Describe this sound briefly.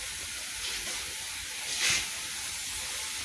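Swissmex backpack pressure sprayer hissing steadily as disinfectant mist comes from its wand nozzle.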